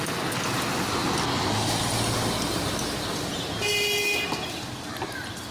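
Street traffic noise with a motorcycle passing, then a vehicle horn gives one short honk about four seconds in.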